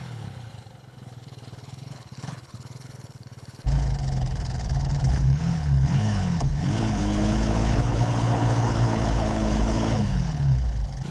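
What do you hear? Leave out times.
A 350cc Yamaha-engined go-kart revving as it is driven through donuts.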